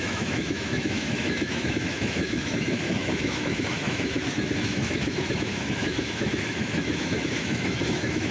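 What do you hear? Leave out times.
Open gondola wagons of a long freight train rolling past: a steady rumble and clatter of steel wheels on the rails.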